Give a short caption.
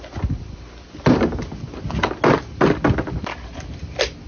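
A series of sharp knocks and clacks at irregular intervals, about nine in all.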